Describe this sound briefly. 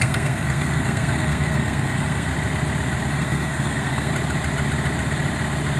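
Pickup truck engine idling steadily, an even low hum.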